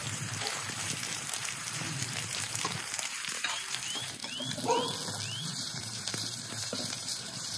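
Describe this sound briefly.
Sliced vegetables sizzling and crackling on a hot steel griddle over a fire, with occasional clicks of a metal spatula and tongs; a few short animal calls in the background.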